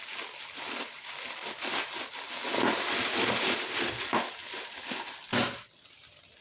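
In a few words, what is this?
plastic bag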